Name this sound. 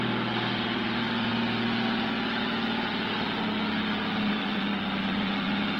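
tractor engine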